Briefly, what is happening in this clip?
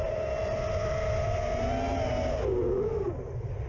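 Six-inch FPV quadcopter's brushless motors and propellers whining, the pitch rising and falling with throttle.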